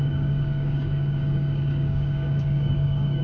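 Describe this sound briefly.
Steady cabin noise of a Boeing 737-800 taxiing with its CFM56-7B engines at idle: a low hum under several steady whining tones.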